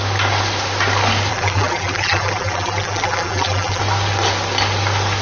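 Ribbon murukku strips deep-frying in hot oil, a steady sizzle, with a few light clicks of a metal spoon against the nonstick pan as the strips are turned over.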